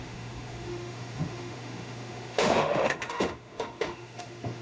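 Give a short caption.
K-10 log splitter's motor humming steadily while firewood is split.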